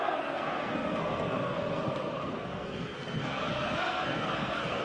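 Ambient sound of a football match in a stadium during play: a steady wash of noise with no commentary. A thin, high, steady tone comes in about halfway through and is held for around three seconds.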